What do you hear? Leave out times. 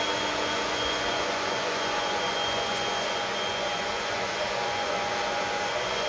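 Steady whir of an electric motor, like a fan or blower, with a few faint tones in it wavering slightly in pitch.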